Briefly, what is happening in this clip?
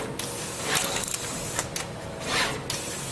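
Stepper-driven pick-and-place machine at work.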